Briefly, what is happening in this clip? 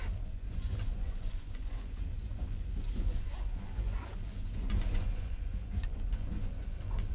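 Steady low rumble of a passenger train carriage rolling along the track, heard from inside the car, with scattered knocks from the wheels on the rails.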